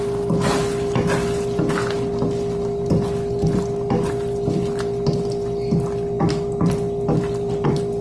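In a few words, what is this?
stirring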